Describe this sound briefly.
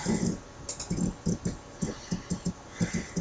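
Computer keyboard typing and clicking: a faint, irregular run of light key taps.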